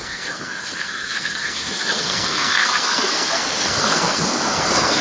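Steady wash of sea waves on the shore.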